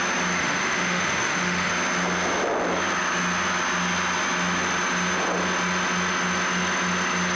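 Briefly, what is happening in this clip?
Cabin noise of a Piper Seneca twin-engine piston airplane in flight: both engines and propellers running steadily, a loud even drone with a regular pulsing beat in its low end. A thin, high steady tone runs over it.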